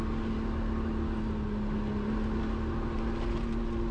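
2006 Jeep Wrangler TJ's engine running at a steady pitch as it drives along a sandy track, a constant drone over a heavy low rumble.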